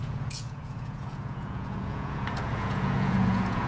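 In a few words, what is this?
ratchet wrench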